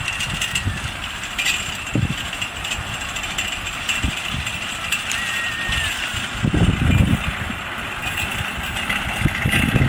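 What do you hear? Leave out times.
Horse-drawn sickle-bar mower pulled by a mule team, its reciprocating cutter-bar knife clattering steadily as it cuts hay.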